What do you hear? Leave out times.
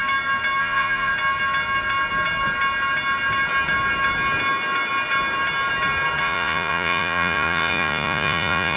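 Railroad crossing bells ringing continuously, with several bell tones sounding together.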